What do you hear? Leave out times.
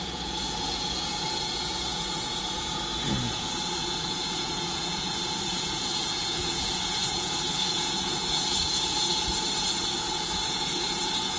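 Steam locomotive standing at the platform with steam escaping in a steady, continuous hiss.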